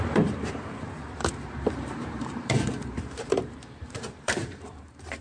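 Wire spring clips on a plastic air filter housing snapped open by hand one after another: about six sharp clicks and snaps, roughly a second apart.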